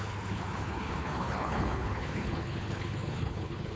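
A car passing on the street, its road noise swelling and fading over about two seconds around the middle, over a steady low hum.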